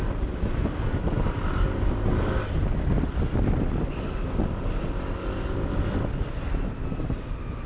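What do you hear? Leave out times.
Yamaha NMAX 155 scooter engine with a modified exhaust.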